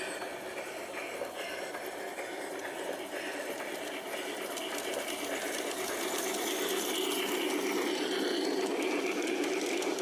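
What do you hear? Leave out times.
G-scale model trains running on outdoor garden-railway track: wheels rolling and clicking over the rail joints, with the motors humming.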